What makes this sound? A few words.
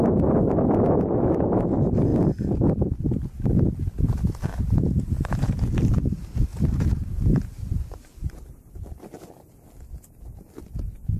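wind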